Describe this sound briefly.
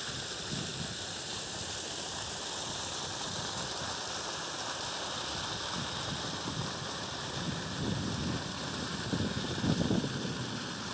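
Wind buffeting the microphone.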